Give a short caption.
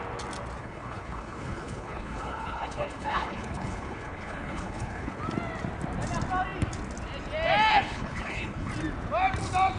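Players and coaches shouting and calling across a football pitch during play: short, scattered calls over a steady background hum.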